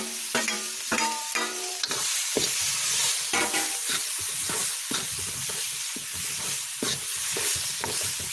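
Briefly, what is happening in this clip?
Spinach greens sizzling in hot oil in an iron kadhai while a steel ladle stirs and scrapes through them, with clinks and scrapes against the pan.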